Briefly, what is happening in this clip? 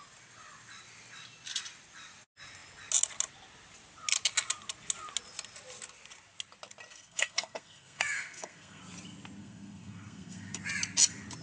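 Clicks and metal knocks as the scooter's air filter housing and its fixings are handled and fitted back over the carburettor.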